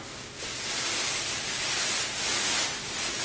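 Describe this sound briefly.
Plastic packaging crinkling and rustling in several bursts as it is pulled off a stainless steel immersion wort chiller coil.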